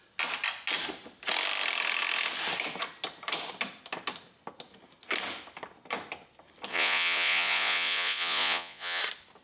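Red Snap-on cordless drill driving a socket to back out seat-belt mounting bolts while a wrench holds the nut. It runs in two bursts of about a second each, about a second in and again about six and a half seconds in, with clicks and clinks of the wrench and metal parts between.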